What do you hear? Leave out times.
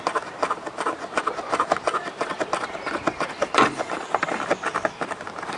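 A T25 Torx screw being turned out of a plastic trim panel with a hand tool: a dense run of small clicks and scratching.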